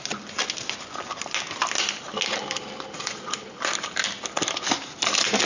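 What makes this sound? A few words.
plastic wrapper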